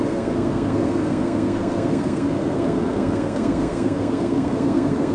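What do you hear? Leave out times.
A steady low mechanical drone with a faint hum, unchanging in level.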